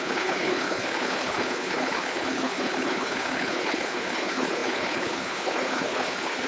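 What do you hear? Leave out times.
Steady mechanical hum with an even hiss, like a running fan.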